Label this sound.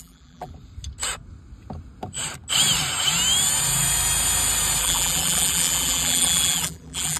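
power drill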